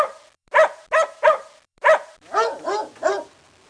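Dog barking repeatedly in short, sharp barks, about two a second. A little over halfway the barks change to a lower, rising-and-falling bark, three in a row.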